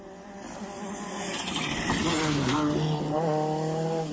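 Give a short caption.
Rally car on a gravel stage approaching and growing louder.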